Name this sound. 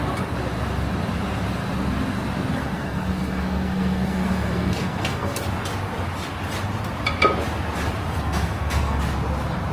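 mortar and pestle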